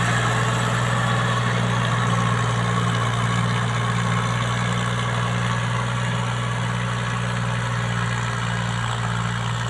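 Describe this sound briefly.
Tractor diesel engine running steadily under load while it drives a rotary tiller through the soil.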